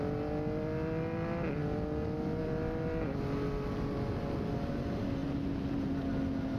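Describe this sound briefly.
Yamaha MT-09's three-cylinder engine through a replica Akrapovic aftermarket exhaust, heard from the rider's seat while riding.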